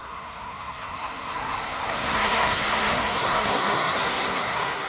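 Electric tram-train railcar approaching and rolling past on the track, its noise building to a peak about two and a half seconds in, with a steady high whine running under it. The sound cuts off abruptly near the end.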